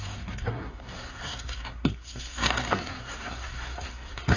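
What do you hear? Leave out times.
Hands crushing a pressed block of gym chalk and pressing into loose chalk powder: soft gritty crunching and rustling, with a few sharper crunches scattered through.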